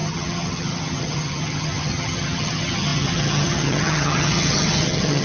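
A steady low motor drone with a constant hiss, like a vehicle engine running nearby.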